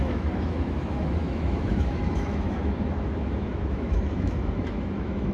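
Steady low rumble of a moving vehicle, with no distinct events.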